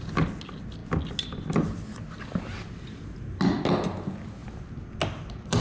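A string of separate knocks, taps and clunks, the strongest about halfway through and again near the end, from a person climbing out of a Tesla Roadster and handling its charging cable to unplug it.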